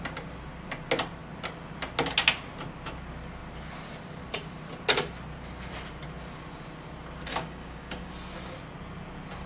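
Scattered clicks and light metal knocks of air suspension lines and fittings being handled and worked loose on a Mercedes W109 front subframe, over a steady low hum. The loudest knock comes a little past halfway.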